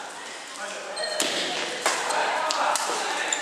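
A badminton rally in a large, echoing hall: several sharp racket hits on the shuttlecock from about one and a half seconds in, with brief shoe squeaks on the court floor, over a background of voices.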